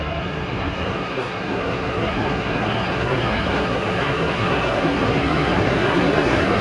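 E7 series Shinkansen train pulling out of the station, its running noise growing steadily louder as it picks up speed.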